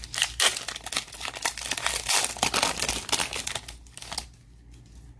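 Plastic trading-card pack wrapper crinkling as it is torn open, a dense crackling that dies away about four seconds in.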